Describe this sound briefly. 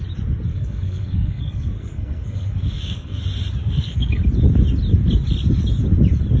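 Small birds chirping in short, high calls, over a loud low rumble.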